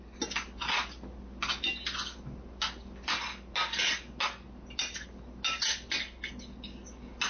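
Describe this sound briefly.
Forks and spoons clinking and scraping against dinner plates as people eat: many short, sharp, irregular clinks.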